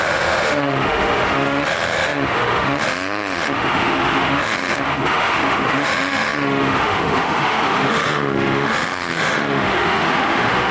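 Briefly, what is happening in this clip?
Kubota tractor and a mud-stuck six-wheel truck running hard under load, the engine pitch climbing and falling again and again as they strain to drag the truck free.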